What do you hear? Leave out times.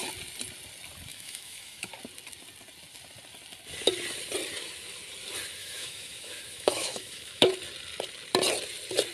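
A steel spoon stirring and scraping a thick tomato chutney mixture in an aluminium kadai over a wood fire, with sharp clicks and scrapes of metal on the pan over a steady frying sizzle.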